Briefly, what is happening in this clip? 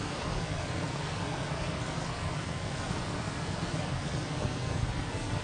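Ocean surf washing in onto rocks: a steady, dense rush of water with slow, slight swells in loudness.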